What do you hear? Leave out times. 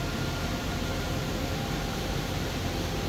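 Steady rush of white water from a mountain stream and waterfall, an even noise with no breaks.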